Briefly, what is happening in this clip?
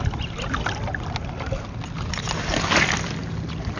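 Shallow water trickling and splashing among wet shoreline rocks as hands pick through stones and shards, with scattered clicks of stone and shard.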